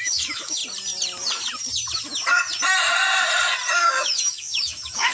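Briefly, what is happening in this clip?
Free-range chickens clucking with many quick, high, falling chirps.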